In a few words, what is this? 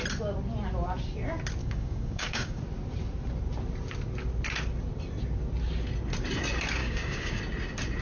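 walker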